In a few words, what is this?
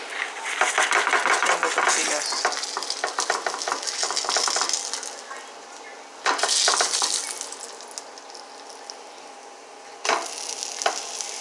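frying food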